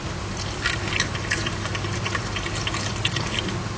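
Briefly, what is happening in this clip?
Badgers chewing and crunching food: faint, irregular, rapid clicks of their eating, over a low steady hum.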